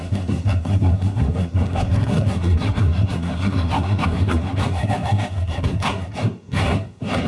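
Hacksaw cutting back and forth through a chest freezer's top trim, a steady run of rasping strokes with a short pause near the end.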